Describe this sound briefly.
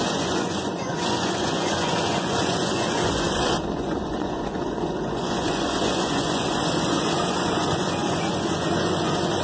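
Benchtop drill press running a sanding drum, its motor humming steadily while the edge of a wooden piece is pressed against the spinning drum and sanded.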